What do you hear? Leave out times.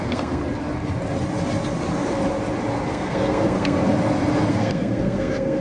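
Interior running noise of a Hitachi-built LNER Azuma train at speed: a steady rumble with two steady hums, one lower and one higher, and a few faint clicks.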